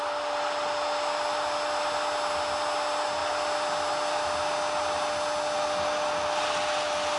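A football commentator's long goal cry, one shouted note held steady for about eight seconds and dropping away only at the end, over a stadium crowd cheering.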